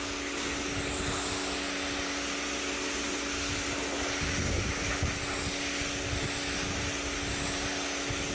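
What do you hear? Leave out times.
Pressure washer running, its water jet spraying a soaked car carpet over a steady machine hum.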